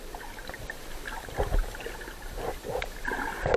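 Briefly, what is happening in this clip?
Water gurgling and bubbling as heard by a submerged microphone.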